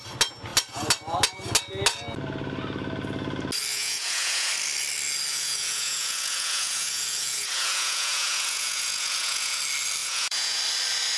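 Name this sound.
angle grinder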